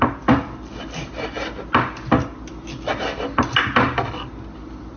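Table knife sawing back and forth through cooked bacon-wrapped steak on a wooden cutting board, with three pairs of sharp knocks as the board bounces on the counter.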